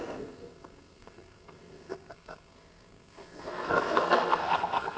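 Theatre audience laughing after a punchline: scattered chuckles at first, swelling into broader laughter about four seconds in.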